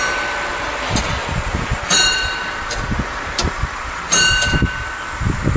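Bell of the Šumava astronomical clock striking noon: single ringing strokes about two seconds apart, four in all, each ringing on briefly. Irregular low rumbling runs underneath.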